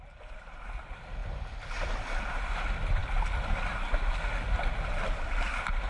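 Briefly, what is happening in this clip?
Rushing whitewater of a river rapid heard from a paddled raft, with paddle strokes splashing in the water.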